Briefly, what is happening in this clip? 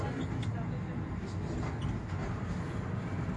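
Tram running along its track, heard from inside the driver's cab: a steady rumble of motor and steel wheels on rails.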